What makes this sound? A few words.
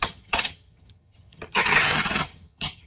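packing tape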